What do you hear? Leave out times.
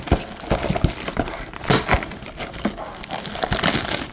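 Plastic shrink wrap crinkling and tearing as a sealed cardboard trading-card box is unwrapped by hand. The crinkling comes in irregular bursts with sharp clicks.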